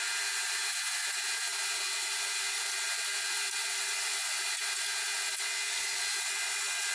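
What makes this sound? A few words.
wood lathe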